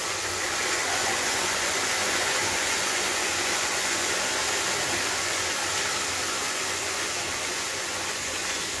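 Steam hissing out of the closed stone heater of a Grill'D Violet wood-fired sauna stove after a ladle of water hits stones at over 400 °C. A loud, even rush of steam that slowly eases.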